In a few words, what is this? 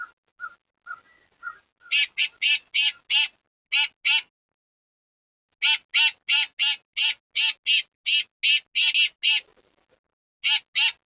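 bird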